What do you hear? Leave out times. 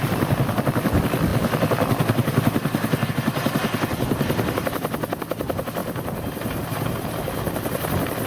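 Bell 205 (Huey) helicopter lifting a slung Astar on a longline, first heard from the ground as a dense rotor and turbine noise.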